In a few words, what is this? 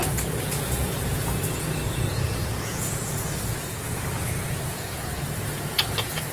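rustling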